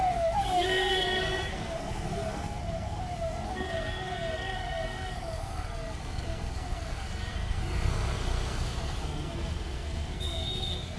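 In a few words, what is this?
siren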